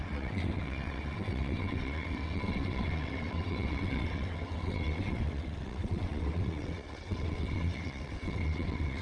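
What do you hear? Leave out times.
Electric multiple-unit train running through the platform.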